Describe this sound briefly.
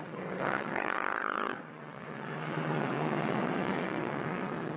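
Several KTM 690 Duke single-cylinder race motorcycles riding past at low speed, their engines overlapping and shifting in pitch.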